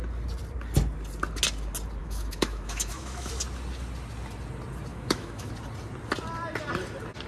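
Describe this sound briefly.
Doubles tennis in play.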